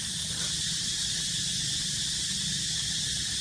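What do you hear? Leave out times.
Steady, unbroken high-pitched chirring of insects, with a low steady rumble underneath and a few faint ticks.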